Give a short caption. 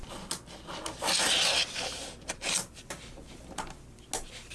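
Small magnetic balls clicking and clinking as they snap together, with short bursts of scraping and rattling as rows of them are slid and pressed across a hard tabletop into flat sheets.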